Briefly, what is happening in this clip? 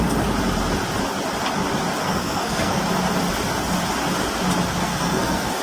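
Heavy rain falling, a steady hiss, with a vehicle engine running underneath.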